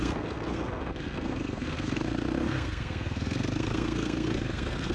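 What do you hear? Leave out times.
Dirt bike engine running under way, its revs rising and falling with the throttle.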